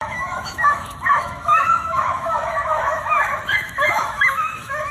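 A pack of foxhounds baying in chorus as they run a fox's trail, many voices overlapping in a continuous din.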